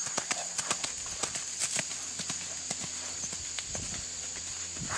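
Welsh pony's hoofbeats on a sand arena as it canters loose: a quick, uneven run of dull thuds that thins out to a few scattered beats after about two and a half seconds.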